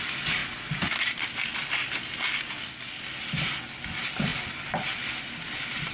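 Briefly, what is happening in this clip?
Zucchini, onion and tuna sizzling in a ceramic-coated frying pan while a wooden spoon stirs them, with many short knocks and scrapes of the spoon against the pan.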